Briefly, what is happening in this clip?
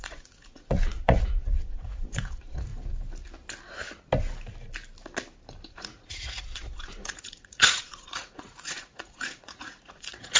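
A person chewing and biting food close to the microphone.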